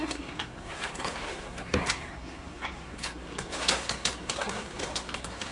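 Handling noise from a plastic snack bag crinkling and comic-book pages being leafed through: a string of small, irregular crackles and rustles, the loudest about one and a half seconds in and again about three and a half seconds in.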